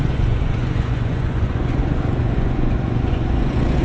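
Steady street traffic noise of motorbikes around a city roundabout, heard from a moving rider.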